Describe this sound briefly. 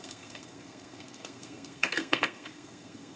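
Handling of dishes and a metal spoon: a glass bowl and a ceramic plate clinking, and a steel spoon scooping pickles into a small ceramic bowl. About a dozen separate sharp clinks, with quieter scraping and rustling between them.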